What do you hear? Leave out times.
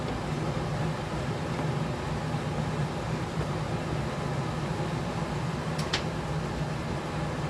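Steady whirring hum of a fan running, with a few light knocks of a wooden spatula against the pan.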